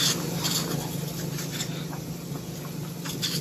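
Wooden pepper mill grinding black pepper: a run of irregular crunching clicks over a low steady hum.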